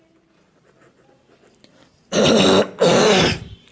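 A man clearing his throat: two loud harsh bursts back to back, starting a little over two seconds in.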